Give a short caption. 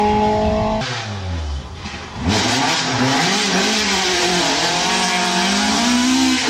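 Rally car engines revving hard at full throttle, pitch climbing and dropping through gear changes as the cars come by one after another.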